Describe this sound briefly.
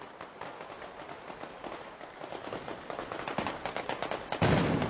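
Mascletà firecrackers going off in a dense, rapid barrage of bangs. The barrage builds up, with one big bang.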